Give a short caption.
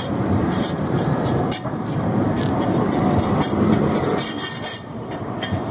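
Škoda ForCity articulated low-floor tram moving slowly round the tight curve of a terminus loop.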